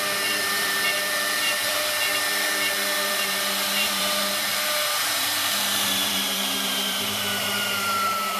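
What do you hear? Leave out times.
CNC router with a 6 kW HSD spindle cutting a wood panel.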